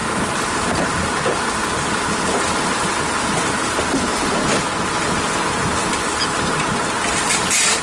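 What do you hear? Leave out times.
Fishing boat's engine running steadily.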